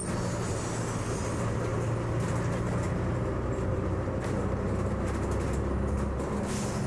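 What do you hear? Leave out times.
Volvo Olympian double-decker bus running along the road, heard from the upper deck. The engine note shifts up and down in steps as the bus changes gear and speed, with scattered short rattles and knocks from the bodywork.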